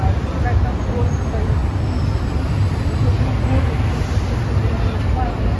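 Busy city street ambience: steady traffic noise with a heavy low rumble, and scattered snatches of passers-by talking.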